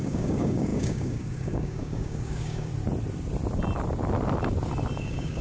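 Wind buffeting the microphone over a small motorcycle engine running steadily as the bike rides along.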